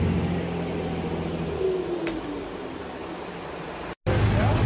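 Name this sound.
boat engine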